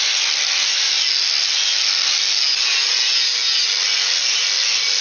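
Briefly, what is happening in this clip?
A power tool sanding down the steel of a caravan chassis.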